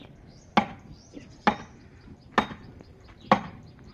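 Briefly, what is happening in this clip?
A hand hoe chopping at a wooden fence post.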